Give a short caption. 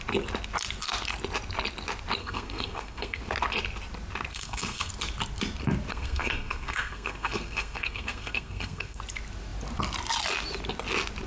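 A person eating close to the microphone: steady chewing and biting with many sharp, wet mouth clicks and crunches.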